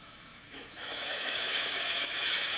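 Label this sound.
hiss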